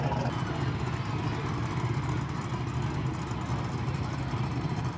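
Drag race car engine running at a steady idle: a low, loud rumble with no revving.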